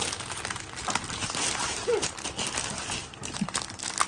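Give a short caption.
Thin plastic crinkling as a strip of small zip-lock bags of diamond painting drills is pulled out of a clear plastic bag and unfolded.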